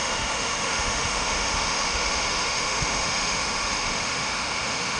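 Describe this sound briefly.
Handheld gas torch burning with a steady hiss as it heats a boat's propeller hub to loosen it on the shaft.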